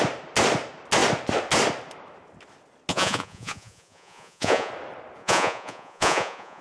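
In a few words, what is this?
gunfire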